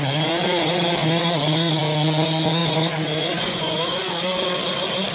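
Chainsaw cutting into a large log, running steadily under load, its pitch wavering and dipping briefly a couple of times as the bar bites into the wood.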